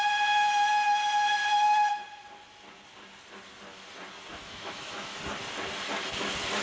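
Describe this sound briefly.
Steam tank locomotive No. 90 hissing steam steadily.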